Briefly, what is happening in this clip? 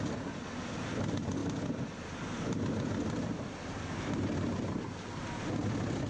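Tractor-powered wood chipper chipping logs.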